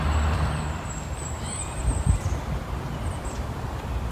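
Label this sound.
wind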